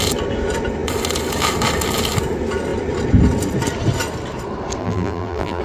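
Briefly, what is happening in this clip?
Stick (arc) welding on a steel tube with a small inverter welder: the electric arc crackles and sizzles steadily.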